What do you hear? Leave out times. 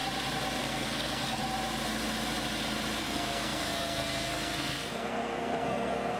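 Engine of a Rhin-O-Tuff ride-on concrete power trowel running as it finishes wet concrete.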